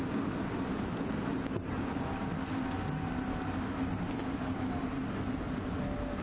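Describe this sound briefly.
Odakyu 2000-series electric train heard from inside a motor car while running: steady rumble of wheels on rail with a low hum.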